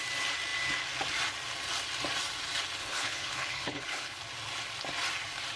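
Fideuá noodles, pork and tomato sofrito sizzling in an enamelled steel paella pan as they are stirred with a wooden spoon, the noodles frying in the sofrito before the broth goes in. A steady sizzle runs throughout, with a few sharp knocks of the spoon against the pan.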